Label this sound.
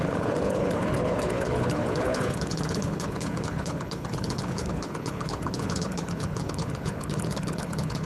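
scooter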